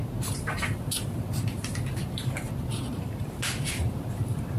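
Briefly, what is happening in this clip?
Felt-tip marker drawing on paper: faint scratchy strokes and small taps.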